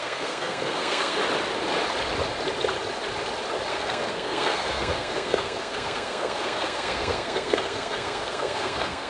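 Sea water rushing and splashing along the hull of a sailing yacht under way, a steady hiss with small splashes scattered through it.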